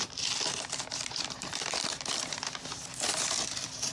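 Crinkling and rustling of plastic doll packaging being handled and opened, in several irregular bursts with the loudest about halfway through.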